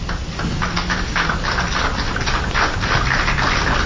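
Scattered applause from a small group: many sharp, irregular hand claps that thicken about a second in, over a low steady hum.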